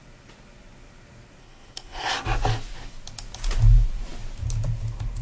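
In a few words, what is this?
computer keyboard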